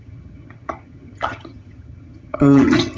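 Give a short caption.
Water running and splashing in a bathroom sink, with a few light clicks.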